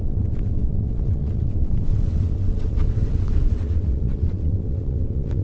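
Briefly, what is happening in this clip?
Car engine running with low road rumble, heard from inside the cabin while driving slowly; the engine note drifts gently up and down in pitch.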